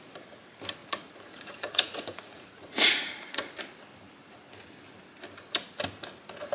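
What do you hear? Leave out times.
Scattered small metallic clicks and rattles of a key being turned and jiggled in a euro cylinder lock.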